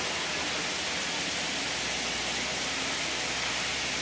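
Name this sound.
sawmill machinery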